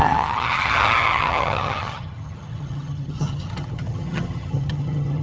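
Classic Mini's tyres squealing in a skid, dying away about two seconds in, then the car's engine running more quietly with a few sharp clicks and knocks.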